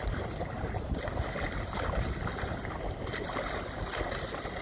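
Short water splashes about once a second over a steady low rumble of water and boat noise.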